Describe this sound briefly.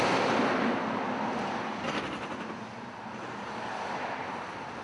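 Road traffic.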